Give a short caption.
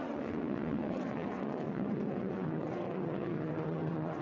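Noise of the F-35A Lightning II's Pratt & Whitney F135 turbofan engine as the fighter climbs steeply overhead.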